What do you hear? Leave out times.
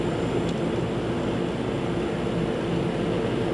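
Beverage-Air UR30GE mini fridge's compressor and condenser fan running, freshly charged with R134a through its suction line: a steady hum of a few low tones over a wash of fan noise.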